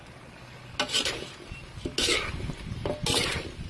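Fish and chopped vegetables being stirred and turned in a pan with a cooking utensil. Three scraping, clattering strokes start about a second in.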